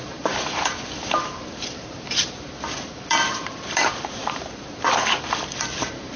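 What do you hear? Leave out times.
Salad being tossed with chopsticks and a spoon in a stainless steel bowl: irregular clinks and taps on the metal bowl, some ringing briefly, over a soft rustle of the sliced apple and leaves.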